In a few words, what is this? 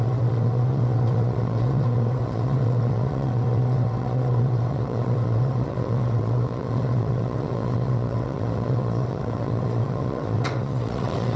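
tram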